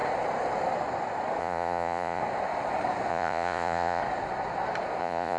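Steady rushing wind and road noise buffeting an action camera while riding, an even hiss with no breaks.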